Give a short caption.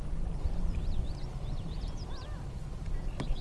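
Birds calling.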